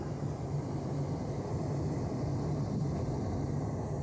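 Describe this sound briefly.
Car engine and tyre noise heard from inside the cabin while driving on a wet, muddy dirt road.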